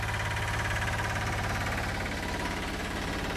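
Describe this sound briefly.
Weber DVH 703-E walk-behind double-drum vibratory roller's small diesel engine running steadily.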